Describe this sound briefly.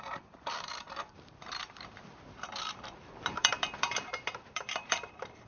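Hand ratchet clicking in short, irregular runs, with clinks of metal tools.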